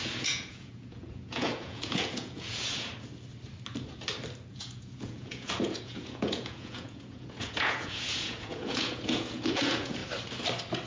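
A cardboard box being handled and opened: rustling and scraping of the cardboard, with several sharp knocks in the second half and the flaps pulled open near the end.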